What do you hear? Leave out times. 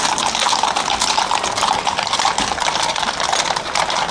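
Hooves of several horses walking on a tarmac road: many quick, overlapping, irregular clip-clops.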